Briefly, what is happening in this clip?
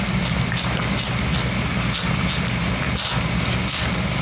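Mother cat licking her newborn kitten clean.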